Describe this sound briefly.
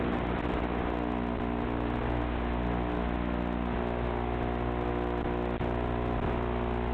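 FPV quadcopter's electric motors and propellers humming and whining continuously, picked up onboard.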